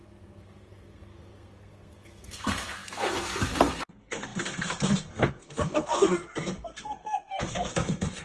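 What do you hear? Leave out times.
Water running steadily into a bathtub.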